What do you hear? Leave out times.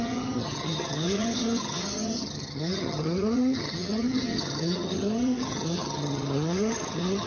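Arctic Cat Alpha One snowmobile's two-stroke engine revving hard in deep powder.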